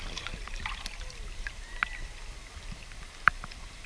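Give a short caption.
Shallow seawater sloshing around a camera held at the waterline: a low, muffled rumble with a few faint clicks and small splashes.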